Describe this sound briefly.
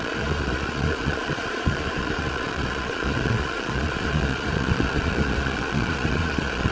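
Cooling fans of a Dell Compellent SCV2020 storage array running steadily: an even whir with several steady high tones over a fluctuating low rumble.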